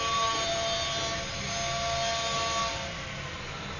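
A motor whirring steadily with several held tones, dropping away about three seconds in.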